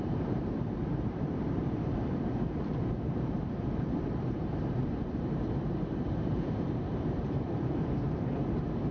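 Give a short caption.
Steady cabin noise of an Airbus A319 on approach, heard from inside the cabin: an even, low jet engine and airflow noise with no changes in pitch or level.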